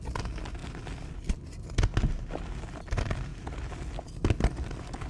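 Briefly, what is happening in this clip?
Hands crushing and squeezing dyed gym chalk, a continuous dry crumbling crunch with many small sharp crackles.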